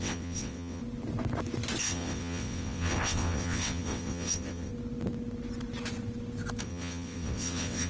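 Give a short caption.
Light clicks and taps from handling a wooden workpiece and pressing glued wooden biscuits into their slots.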